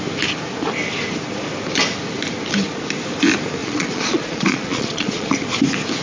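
Pug puppies play-fighting and nibbling at each other: irregular soft clicks and snaps of small mouths biting and chewing, with a few short low grunts.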